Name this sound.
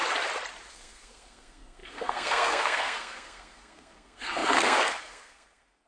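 ocean waves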